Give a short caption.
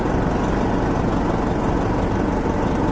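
Onboard sound of a 1996 Nova Bus RTS-06 transit bus: its Detroit Diesel Series 50 four-cylinder diesel with Allison transmission running steadily.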